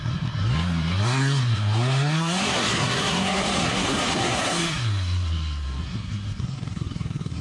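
Arctic Cat Wildcat XX side-by-side's three-cylinder engine revving under load as it climbs a steep dirt bank. The pitch rises about half a second in and wavers, then holds high for a couple of seconds. It drops back to a low idle near the end.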